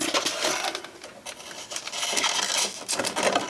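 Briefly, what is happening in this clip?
Styrofoam pieces scratching and squeaking as they are handled and pushed into place with pins.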